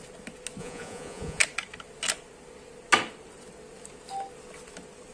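Plastic clicks and knocks from handling an action camera in its clear waterproof case while it is worked loose from its mount in the box tray; a sharp knock about three seconds in is the loudest. A faint steady hum runs underneath.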